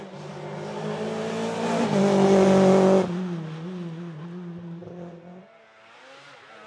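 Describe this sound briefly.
Two rally cars passing at speed one after the other.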